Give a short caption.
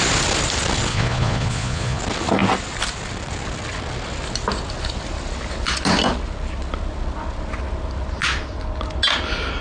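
Thin metal LED backlight strips from a flat-screen TV being handled over a scrap-covered bench.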